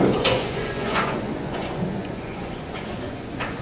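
Papers being handled at a meeting table: a few short handling sounds over quiet voices.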